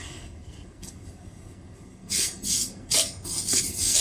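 Small servos in a RadioLink A560 model plane driving its control surfaces as the transmitter sticks are pushed in manual mode. After a quieter first half, there are about five short bursts in the last two seconds.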